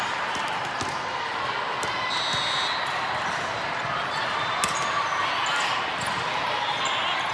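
Busy ambience of a volleyball tournament hall: many overlapping voices with scattered sharp smacks of volleyballs being hit and bounced on nearby courts, in a large echoing hall.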